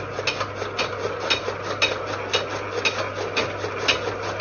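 Motor-driven flywheel chaff cutter chopping green fodder (berseem), its blades striking with a sharp chop about twice a second over a steady low machine hum.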